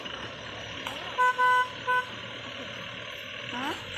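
A jeep's horn honking three times about one and a half seconds in: a short beep, a longer beep, then another short one.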